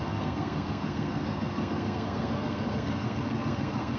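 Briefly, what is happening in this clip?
Beko WTK104121W front-loading washing machine tumbling its drum during the rinse, with water still in the drum.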